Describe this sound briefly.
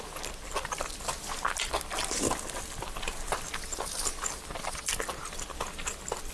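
Close-miked eating of shellfish meat from a spicy clam stew: wet chewing and biting with many small mouth clicks.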